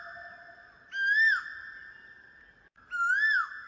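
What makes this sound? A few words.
whistle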